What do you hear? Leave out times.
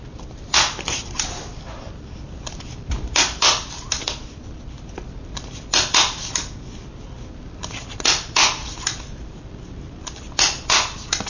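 Stapler being pressed shut through folded paper.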